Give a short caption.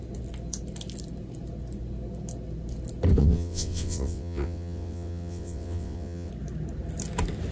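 Scattered clicks, taps and light knocks of kitchen utensils and dishes being handled, over a low steady hum.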